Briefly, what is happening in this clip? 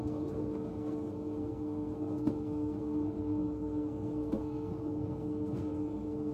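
Steady hum of running bakery machinery, a constant drone with a few fixed tones, never changing. A few faint knocks sound over it now and then.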